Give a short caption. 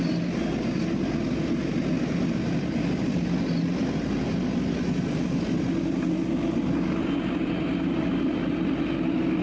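JCB backhoe loader's diesel engine running steadily under load while the machine digs earth.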